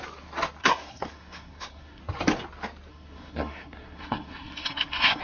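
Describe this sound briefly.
Irregular scuffs, knocks and crunches of someone climbing down over limestone rock and loose grit, with handling noise from a handheld camera.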